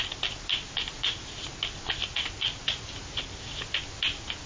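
A deck of tarot cards being shuffled by hand: irregular soft clicks and taps of the cards, a few each second.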